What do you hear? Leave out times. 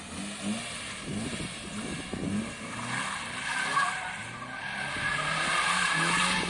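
Mazda MX-5's four-cylinder engine revving up and down hard as the car is flung through tight turns, with its tyres squealing and skidding in the corners.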